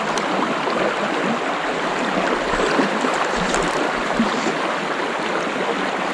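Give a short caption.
Small river running over its bed.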